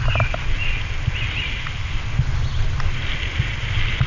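Bicycle riding along a tarmac towpath: a steady low rumble from the tyres with occasional knocks and rattles over bumps. A bird calls with a run of short chirping notes in the first couple of seconds.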